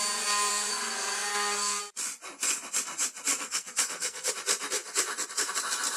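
Random orbital sander running steadily on a pine block with 220-grit paper. About two seconds in it gives way to a hand saw cutting through a wooden dowel in quick back-and-forth strokes, about five a second, which stop shortly before the end.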